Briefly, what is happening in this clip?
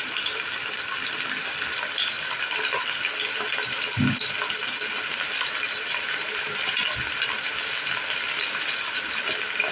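Chicken pieces frying in oil.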